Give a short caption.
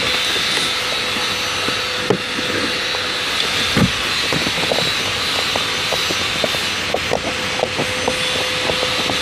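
Hands working on plastic dashboard trim in a car's footwell, putting a self-tapping screw back by feel: scattered small clicks and knocks.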